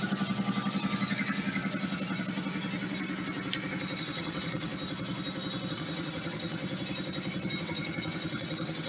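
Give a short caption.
Wayne 425-litre, 40 cfm air compressor running: its 10 hp electric motor drives the belt-driven two-cylinder piston pump with a steady, rhythmic pulse as it fills the tank.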